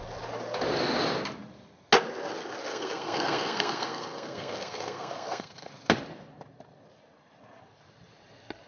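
Skateboard wheels rolling on pavement, with two sharp, loud clacks of the board, about one and a half seconds in and again about five and a half seconds in. Then it goes quieter, with a few small ticks near the end.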